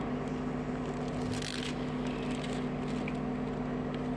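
A steady low hum of several constant tones under a light hiss, with one short breathy rush of noise about one and a half seconds in.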